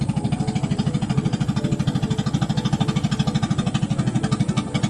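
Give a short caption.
A small engine running steadily at low speed, chugging in rapid, even pulses.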